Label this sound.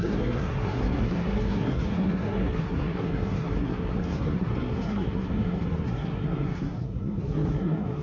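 car wash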